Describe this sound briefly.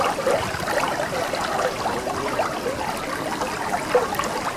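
Shallow river rippling steadily over rocks, a continuous even trickling and splashing of water.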